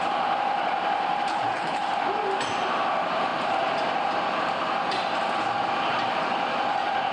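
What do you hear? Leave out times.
Gas welding torch flame hissing steadily as filler rod is melted onto a steel plate.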